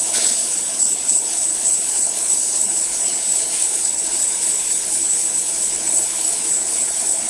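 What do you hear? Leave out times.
Food-processing plant machinery running steadily: a constant mechanical din from conveyors and processing machines, with a high, steady whine over it.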